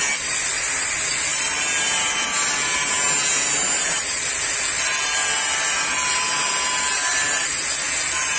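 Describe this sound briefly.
Hand angle grinder running with a steady high whine as its disc grinds along the edge of a steel brush-cutter blade, sharpening it.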